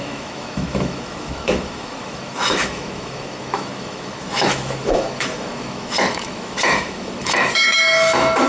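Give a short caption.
Kitchen knife chopping through raw peeled potatoes and knocking on a wooden cutting board.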